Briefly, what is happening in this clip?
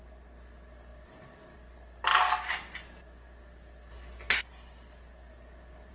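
Kitchenware clinking and clattering: a measuring spoon and utensils knocking against small ceramic bowls while a sauce is seasoned. A cluster of sharp clinks, a short scraping rattle, a few more single knocks.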